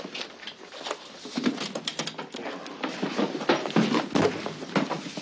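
Hardcover books being picked up, handled and stacked: a busy run of knocks, clacks and rustles, thickest in the second half.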